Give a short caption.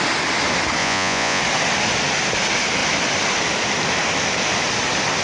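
A creek in flash flood rushing past.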